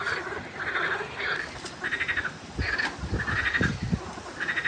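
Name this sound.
frog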